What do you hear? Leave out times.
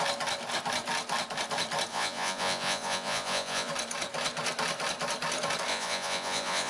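A salvaged vacuum-cleaner motor belt-driving a homemade wort pump, together with the burner's air blower, switching on at once and running steadily with a fast, even flutter.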